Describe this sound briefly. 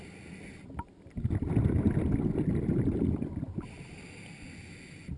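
Scuba diver breathing through a regulator, heard underwater.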